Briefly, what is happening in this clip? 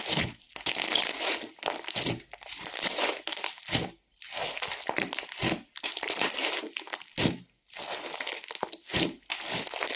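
Clear slime with glitter and confetti mixed in, worked by hand.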